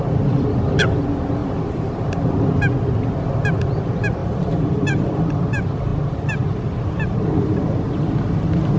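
Eurasian coots giving a series of short, sharp calls, about nine in all, from a feeding flock over a steady low rumble.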